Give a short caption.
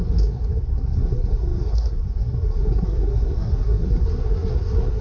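Wind buffeting a GoPro microphone on a road bike racing in a pack at about 24 mph: a loud, steady rumble mixed with road and tyre noise, with several sharp clicks scattered through it.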